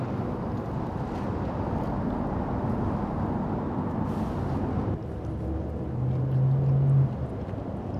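Steady low background noise, with a man's short, closed-mouth 'mm' of approval about six seconds in as he tastes a forkful.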